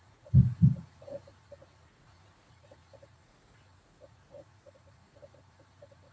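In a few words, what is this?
room tone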